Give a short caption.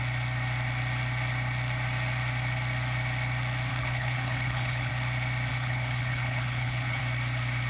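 Kawasaki Vulcan 900 motorcycle's V-twin engine running at a steady, unchanging pitch, a constant drone with no revving or gear changes.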